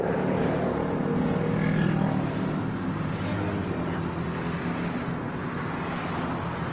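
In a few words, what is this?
traffic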